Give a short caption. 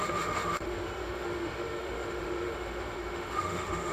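Monarch metal lathe running with a steady hum while a carbide boring bar takes a light skim pass inside a sleeve.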